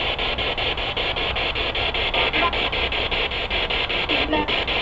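Spirit box sweeping through radio stations: a steady hiss of static chopped into a fast, even pulse, with a couple of brief snatches of broadcast sound about halfway through and near the end.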